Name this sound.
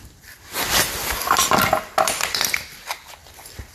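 metal parts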